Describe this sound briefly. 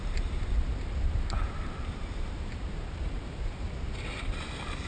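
Skis sliding down a groomed snow piste.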